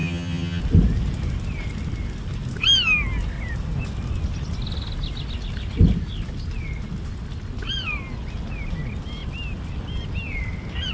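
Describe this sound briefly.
Songbirds calling over steady low outdoor noise.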